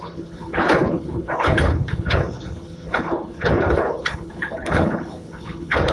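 Anchor chain being heaved in by the windlass, clanking in loud knocks about once a second over a steady hum.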